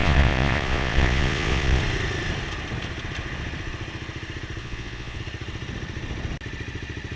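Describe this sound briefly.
Motorcycle engine heard from the rider's seat: it runs along.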